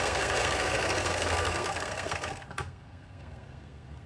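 Montgomery Ward J1460 sewing machine running steadily at speed, sewing a wide zigzag stitch through flannel, then stopping about two and a half seconds in. A sharp click follows just after it stops, and another near the end.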